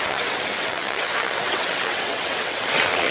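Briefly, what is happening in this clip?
Small waves washing and breaking against the edge of a concrete slipway.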